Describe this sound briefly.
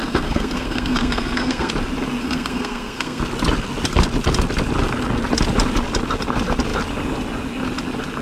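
Mountain bike riding fast over rough trail: a steady rumble of tyres and rattling bike, with wind on the microphone.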